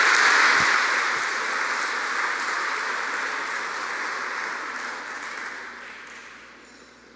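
Audience applauding after a speech, the clapping fading away steadily until it is gone near the end.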